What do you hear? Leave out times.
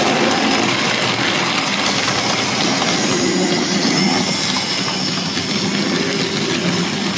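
HO-scale model steam trains running on a layout: a steady hissing steam-locomotive sound over the running noise of the trains on the track.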